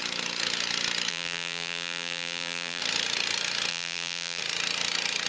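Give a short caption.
Garden pulling tractor's engine running hard and steady under load as it drags the weight-transfer sled down the dirt track.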